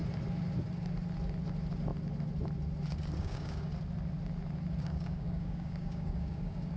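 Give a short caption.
Diesel semi truck's engine droning steadily at highway cruise, heard inside the cab, with tyre noise from the wet road.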